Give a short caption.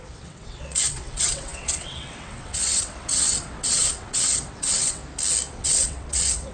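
A screwdriver turning out a screw from the switch cover of an old electric drill motor.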